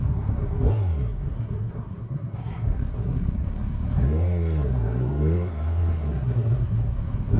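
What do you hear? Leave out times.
Kawasaki Z1000SX (Ninja 1000) inline-four engine running at town speeds, its pitch rising and falling several times with throttle and gear changes.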